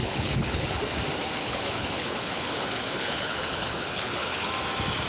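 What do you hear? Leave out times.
A small waterfall and stream pouring into a pool, giving a steady rush of water.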